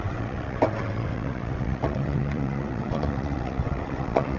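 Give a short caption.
Road traffic noise during a car drive along a major city road: a steady rush of tyres and engines, with a low engine hum at times and several vehicles swelling up and fading as they pass.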